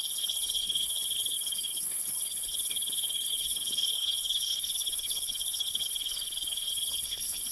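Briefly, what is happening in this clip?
Night chorus of insects: steady, high-pitched trilling in several layers that keeps going throughout.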